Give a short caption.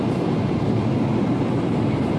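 Steady engine and airflow noise inside a jet airliner's cabin on its final descent to landing.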